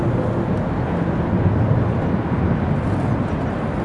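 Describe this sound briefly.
Steady city street traffic noise: a continuous hum of passing cars, even throughout with no distinct horns or events standing out.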